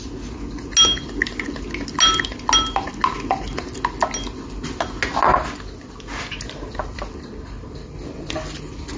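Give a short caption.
A utensil clinking and tapping against a ceramic bowl of olive oil and dried rosemary.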